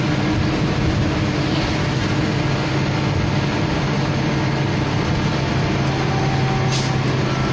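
Inside a moving 2005/06 Nova LFS low-floor diesel city bus: the engine drones steadily under continuous road and tyre noise.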